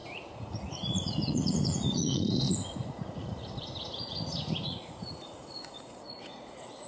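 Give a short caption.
Eurasian nuthatch calling loudly.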